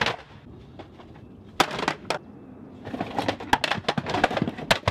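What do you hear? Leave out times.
Hollow plastic jumbo toy bricks knocking and clacking as they are pressed onto one another.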